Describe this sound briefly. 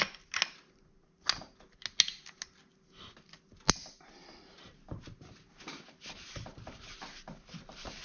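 Small metal parts clicking and clattering as a kickstarter shaft with its coil spring and gear is worked into a Yamaha Banshee's crankcase by hand.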